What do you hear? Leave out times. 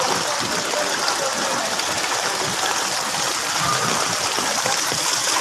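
Steady hiss of rain and floodwater on a flooded street, with faint voices of people around in the background.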